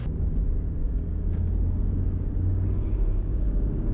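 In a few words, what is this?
car engine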